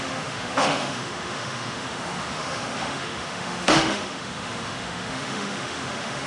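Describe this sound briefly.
Caterpillar 432F2 backhoe loader's four-cylinder Cat C4.4 diesel running.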